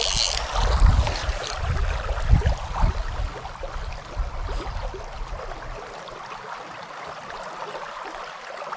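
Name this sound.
wind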